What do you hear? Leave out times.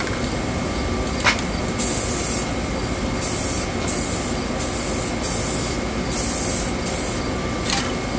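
Aerosol spray paint cans hissing as paint is sprayed onto water.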